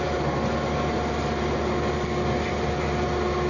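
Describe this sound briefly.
Wheeled forestry mulcher's diesel engine running steadily under load, with a steady high whine over the drone as the front mulching head works through brush.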